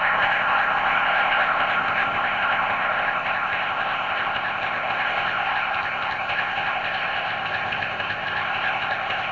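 Bachmann OO-gauge Class 105 DMU model train running slowly along the track: a steady mechanical running sound from its motor and wheels, without a break.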